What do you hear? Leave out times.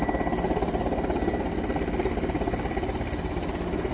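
Military firefighting helicopter flying overhead, its rotor beating steadily and quickly, with a thin high turbine whine.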